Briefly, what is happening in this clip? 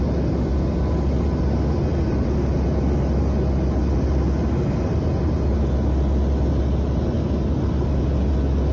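Steady engine drone inside an aircraft cabin in flight, a deep hum with a few steady tones over rushing air noise.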